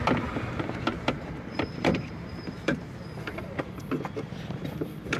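Irregular sharp clicks and knocks from hands working at a Maruti Swift's gear-shift lever assembly and its cables under the opened centre console. The two loudest come about two seconds and three seconds in.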